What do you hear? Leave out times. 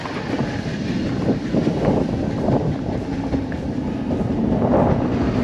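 Bicycle towing a dog trailer rolling downhill over rough lanes, a continuous irregular rattling rumble.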